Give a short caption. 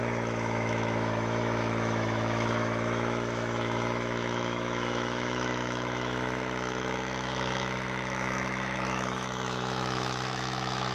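New Holland 3630 tractor's diesel engine running steadily under load as it pulls a disc harrow through tilled soil.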